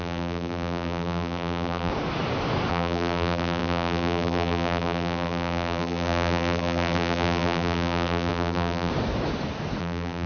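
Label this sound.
ocean waves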